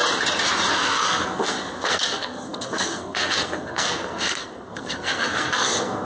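Flat plastic (PVC) spatula scraping along a wall as it lifts water-soaked wallpaper, the paper peeling and tearing away in irregular scrapes and rustles, coming off together with its softened glue.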